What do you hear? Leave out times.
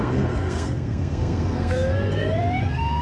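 Steady engine noise from the rollover car's cockpit.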